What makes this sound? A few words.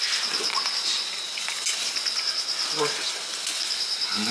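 cat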